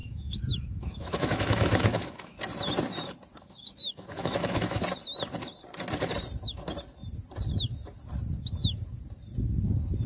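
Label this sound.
myna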